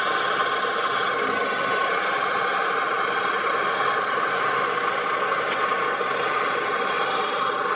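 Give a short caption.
Metal lathe running with a steady gear whine while the tool takes a cut on a metal part held in a collet chuck.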